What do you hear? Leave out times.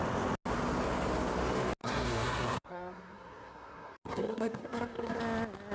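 City street traffic: cars and motor scooters running and passing at a busy intersection. It comes as several short clips joined by abrupt cuts.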